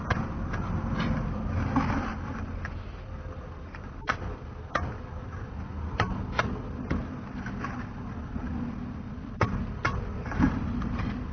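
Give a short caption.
Wooden stick jabbed and scraped into wet clay soil, giving about ten sharp, irregular knocks and taps.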